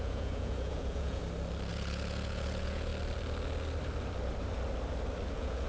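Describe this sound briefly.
Triumph Street Scrambler's 900 cc parallel-twin engine running through a Zard aftermarket exhaust, held steady at cruising speed with no rev changes.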